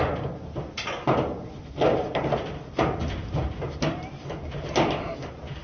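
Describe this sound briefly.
Close, irregular clicks, knocks and scrapes of hands and a small tool working at the metal terminal block of an electric range, fastening the power cord's wires to the terminals.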